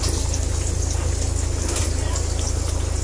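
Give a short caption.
Thick chicken curry simmering in an aluminium pan, a faint bubbling over a steady low hum.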